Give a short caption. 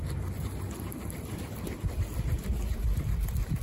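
Guinea pigs chewing fresh grass: faint, quick crisp crunching and nibbling.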